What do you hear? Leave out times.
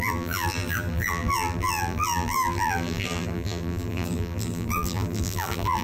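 Six-week-old poodle puppy whining to get out of its pen.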